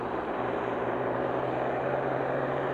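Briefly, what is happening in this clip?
Farm stock diesel tractor pulling a weight-transfer sled under full load.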